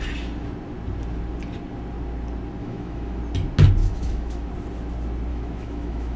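A single sharp knock about three and a half seconds in, over a steady low hum, with a brief rustle near the start.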